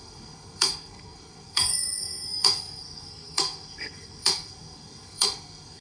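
Seven sharp ticks at an even pace, a little more than one a second, like a clock ticking. A thin high ringing tone joins about two seconds in and fades over the next few seconds.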